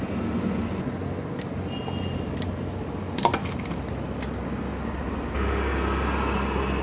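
A few light clicks and clinks of a steel mixer-grinder jar being handled, spread over several seconds, above a faint steady background noise.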